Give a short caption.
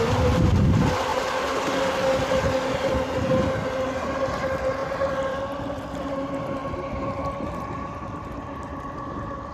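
Twin brushless electric motors of a 24S RC catamaran speedboat whining at high speed.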